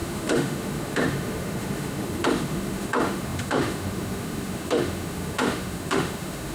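A rhythm tapped out by hand, sharp taps in groups of three, with each group starting about every two and a half seconds. It is a five-beat measure with beats one, three and five sounding and beats two and four silent.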